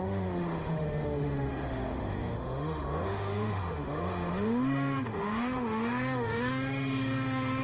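Snowmobile engine running under way, its pitch rising and falling repeatedly as the throttle is opened and eased off, with a steadier stretch late on before a quick dip and climb.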